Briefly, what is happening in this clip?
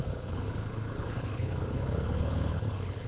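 Motorcycle engine running at low speed in traffic.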